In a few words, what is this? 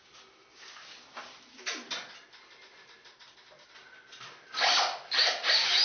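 cordless drill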